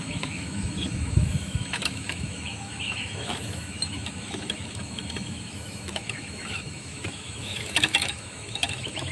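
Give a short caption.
Outdoor ambience: a steady low rumble and a thin steady high tone, with scattered clicks and rubbing from a handheld phone being moved.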